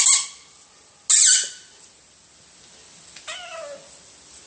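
Tabby kitten making three short, sharp squeaks in the first second and a half, then a soft meow that falls in pitch about three and a half seconds in.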